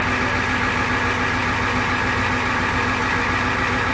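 Fire engine running steadily at idle: a constant low engine rumble with a steady high whine over it.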